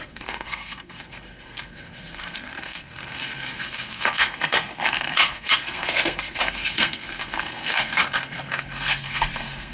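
Hot Wheels blister pack being torn open by hand: its cardboard backing and plastic blister give a run of sharp snaps, rips and crinkles, starting about three seconds in.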